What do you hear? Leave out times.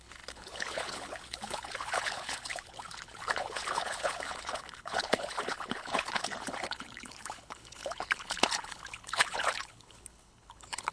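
Stream water splashing and sloshing in repeated bursts as a large fish is rinsed by hand in the shallows, with short quieter pauses between bursts.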